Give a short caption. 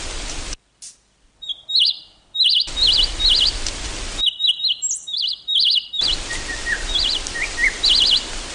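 Birds chirping in short repeated phrases throughout.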